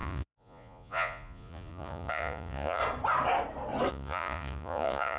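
A dog barking repeatedly in short barks, roughly two a second, starting about a second in.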